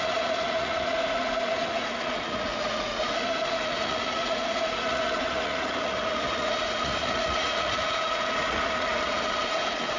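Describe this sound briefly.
Ecomobl M24 Pro electric skateboard cruising on asphalt: a steady motor whine over the rumble of its pneumatic tyres.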